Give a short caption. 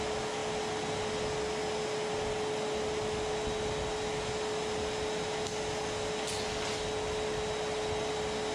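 Rowenta stainless-steel drum vacuum cleaner running steadily, a constant rush of suction with a steady motor whine.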